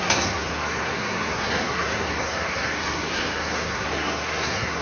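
Electric rebar bending machine running, its motor and gearbox humming steadily as the turntable bends a bundle of steel bars. A sharp metal clank comes about a third of a second in, with lighter clicks later.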